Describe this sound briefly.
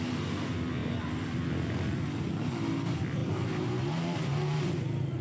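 Several dirt bike engines revving as riders climb a steep dirt slope.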